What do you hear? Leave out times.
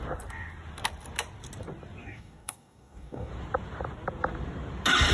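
Bajaj Pulsar AS200's electric starter cranking its single-cylinder engine, which has freshly fitted spark plugs.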